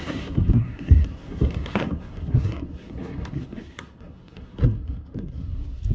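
Person climbing into and settling in a plastic sit-on-top kayak: clothing rustling and irregular knocks and thumps against the hollow hull, loudest about half a second in and again just before the end.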